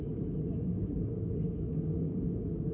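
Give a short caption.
Loud, steady low rumble of a moving vehicle.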